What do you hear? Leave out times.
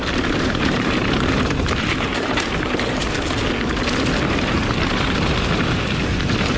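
Continuous rumble of a Kona Process 153 full-suspension mountain bike's tyres rolling fast over leaf-covered dirt and rocks on a downhill singletrack run, mixed with wind buffeting the microphone.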